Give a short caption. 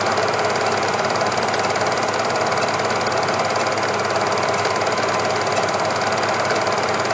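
Cine film projector running, a steady fast mechanical clatter with a constant hum and no change across the picture cuts.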